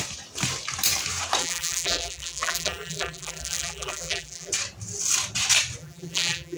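Soft rustling, scraping and clicking of a cast bandage being unrolled and cut with scissors, with one sharper click about six seconds in.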